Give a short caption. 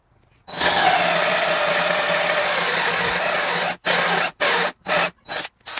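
Cordless drill boring into a wooden board with a 2-inch Forstner bit.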